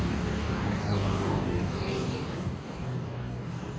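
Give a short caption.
Road traffic: a motor vehicle engine's steady low hum, with other vehicles passing a few times.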